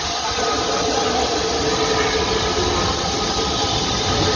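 Steam locomotive 35018 British India Line, a rebuilt Southern Railway Merchant Navy class Pacific, standing with steam hissing steadily from around its cylinders.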